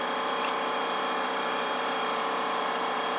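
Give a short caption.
A steady mechanical hum made of several fixed tones, unchanging throughout.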